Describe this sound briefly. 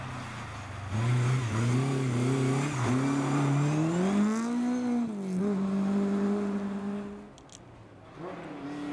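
Rally car engines revving hard as cars accelerate along a snow-covered stage, the engine note climbing again and again through the gears.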